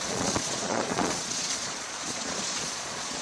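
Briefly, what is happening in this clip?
Steady rushing hiss of water spraying and splashing from a running concrete hydraulic ram pump.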